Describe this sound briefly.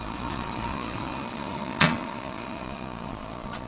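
Wood pellet smoker grill running on high during its initial burn-off, its fan giving a steady whirring hum.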